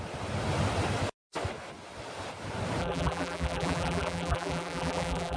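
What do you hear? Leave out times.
A large waterfall pouring over a rock ledge: a steady, heavy rush of falling and churning water, with wind buffeting the microphone.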